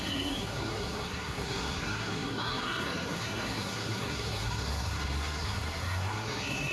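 Road traffic: vehicle engines running in a steady low hum, with a few short horn toots and faint voices of onlookers.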